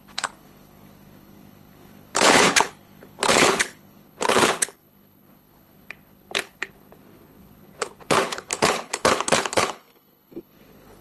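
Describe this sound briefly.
Sharp mechanical clicks and snaps from a Tanio Koba VP70 airsoft pistol worked by hand, its trigger being pulled.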